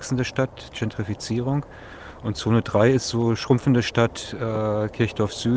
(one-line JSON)
{"title": "Zonierung des Raums, 31.10.2009", "description": "Die drei - traditionellen - Zonen des Raums werden angesichts einer Brache beschrieben, die von einem Trockenrasen in eine Motorenfabrik verwandelt wird.", "latitude": "53.52", "longitude": "9.98", "altitude": "1", "timezone": "Europe/Berlin"}